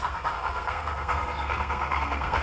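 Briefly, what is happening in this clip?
Ol49 steam locomotive approaching, its exhaust chuffing in a fast, even beat.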